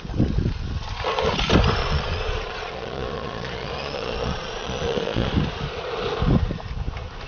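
Brushed 550 electric motor and gears of a 1/12-scale RC truck whining as it drives, the pitch rising several times as it speeds up. Wind rumbles on the microphone underneath.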